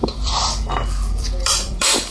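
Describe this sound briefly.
Metal clinks and taps of a T-handle socket wrench spinning off the nuts that hold a Honda Dio scooter's steel wheel rim to its brake hub. The clinks are scattered.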